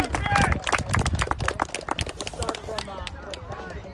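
A small group clapping hands, a quick irregular patter of sharp claps that thins out and fades over the last second or two, with voices mixed in.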